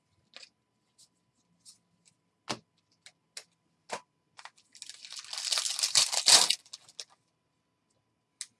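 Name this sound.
card pack wrapper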